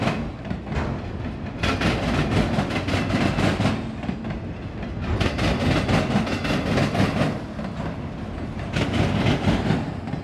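Freight train of autorack cars rolling past, steel wheels clattering over the rails, with loud bursts of clatter about every three and a half seconds as each car's wheel sets pass and a steady rumble in between.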